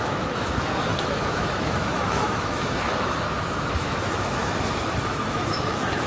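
Steady city background noise, a low rumble of traffic, with a single short knock about four seconds in.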